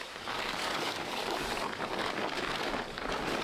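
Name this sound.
water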